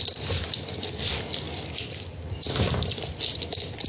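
Hands tossing a mayonnaise-dressed slaw of crunchy vegetables and walnuts in a stainless steel bowl: irregular wet squelches and small crisp crackles.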